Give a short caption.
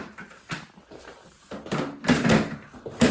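Bosch BGS21X320 bagless cylinder vacuum cleaner running steadily.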